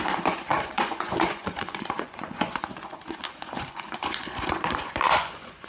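Clear mesh-lined plastic zipper file bag crinkling and crackling as hands push it out and stretch it, with a louder crackle about five seconds in as it is pulled taut.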